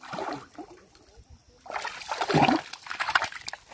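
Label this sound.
fish splashing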